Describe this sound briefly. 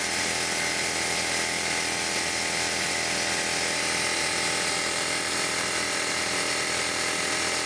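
Porter Cable 6-gallon pancake air compressor running steadily and loud, its pump filling the tank as pressure climbs toward the 150 psi cut-off.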